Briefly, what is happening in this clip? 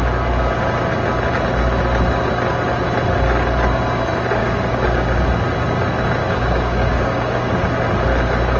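Vevor MX400 mini lathe running steadily at speed, its motor and drive humming with a slow throb in the low end.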